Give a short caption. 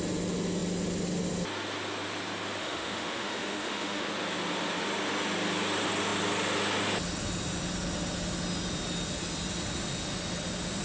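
Wood-Mizer band sawmill running and sawing through a wooden timber. A steady engine and blade sound that changes abruptly several times.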